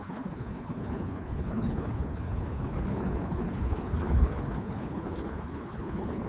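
Road traffic rumble, with one brief louder thump about four and a half seconds in.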